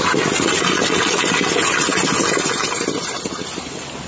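Water splashing steadily from a bamboo-pipe spout at a spring, fading away about three to four seconds in.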